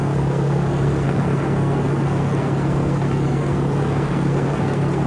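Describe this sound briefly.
Honda Monkey 125's air-cooled single-cylinder four-stroke engine running at a steady cruising speed, holding an even note without revving up or down, heard from on the bike.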